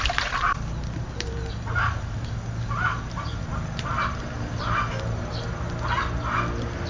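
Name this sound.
bird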